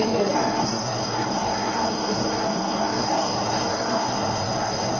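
Steady background noise: an even hiss with a thin, high, steady whine.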